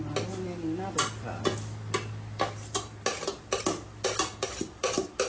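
Metal spoon scraping and knocking against a stainless steel pot, a dozen or so sharp metallic clinks that come closer together towards the end, as a fried rice mixture is scraped out into a pot of rice.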